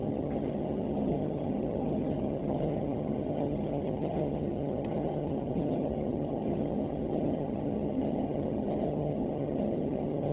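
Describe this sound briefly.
Steady low rumble of a diesel railcar running along the line, heard from inside the carriage: wheels on the rails and the engine together.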